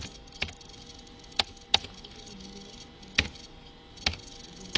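Computer keyboard keys pressed one at a time, slowly and unevenly: about seven sharp clicks, half a second to a second and a half apart.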